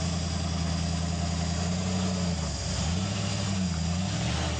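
1979 Ford Bronco rock crawler's engine running at low revs as it crawls over boulders, the revs rising and dipping a few times in the second half, then dropping away near the end.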